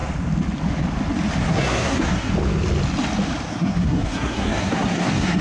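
Surf washing onto a sandy beach, swelling about two seconds in and again near the end, under wind buffeting the microphone.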